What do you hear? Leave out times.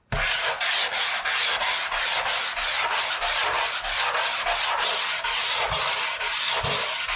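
Sandpaper rubbed by hand along the steel blade of a paper guillotine: five slow separate strokes.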